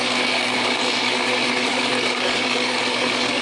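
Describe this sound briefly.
Craftsman/Atlas metal lathe running steadily, its motor, belts and gears giving a constant hum with a higher whine.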